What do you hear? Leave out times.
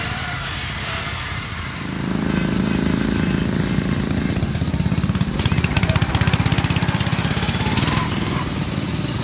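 Racing ride-on lawn mower engines running.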